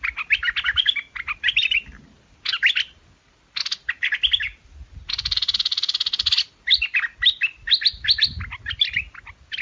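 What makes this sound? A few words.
bulbul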